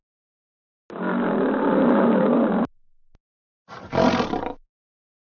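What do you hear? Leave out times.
Lion roaring: six separate roars with short silences between them.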